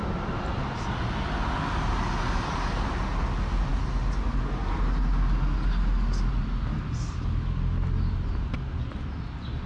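City street traffic: a motor vehicle passes close by, its engine rumble growing to loudest about halfway through and easing off near the end. A few faint clicks sound over it.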